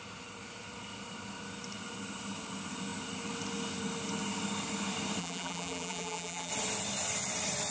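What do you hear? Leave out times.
Rhaetian Railway metre-gauge electric train approaching and passing on a curve, wheels running on the rails with a high squeal from the curving track.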